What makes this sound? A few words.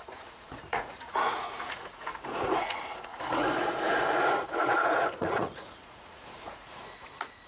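handling noise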